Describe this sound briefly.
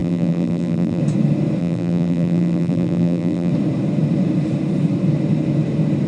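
Steady low rumble of engine and air noise heard inside the cabin of a Boeing 737-800 on the ground, its CFM56 engines at low thrust.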